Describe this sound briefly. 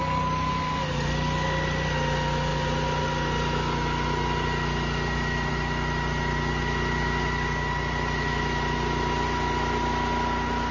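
Honda petrol engine of a Graden sand-injection scarifier running steadily under load while its blades cut lines into the green about 20 mm deep and sand is injected behind them.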